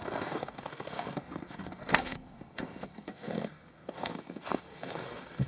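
Clicks and knocks of a Jeep YJ's door and cab as someone opens it and climbs into the driver's seat, with rustling in between. The sharpest click comes about two seconds in.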